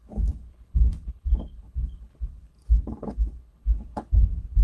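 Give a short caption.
Scissors snipping off the tops of thin model fence posts one after another: a string of short, irregular snips and clicks, many with a dull knock against the wooden board underneath.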